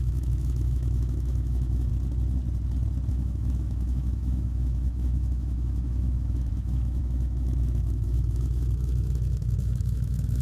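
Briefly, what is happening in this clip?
Shelby GT500's supercharged V8, fitted with aftermarket 'Super Stock' camshafts, running steadily at idle through its exhaust, with a loud, deep, even note and only slight swells.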